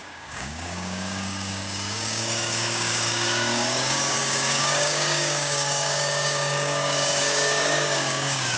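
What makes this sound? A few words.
car engine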